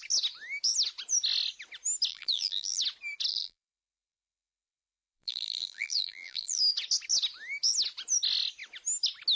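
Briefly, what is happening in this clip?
Domestic canary singing in three bouts of rapid trills and sweeping whistled chirps, with short silent gaps between them.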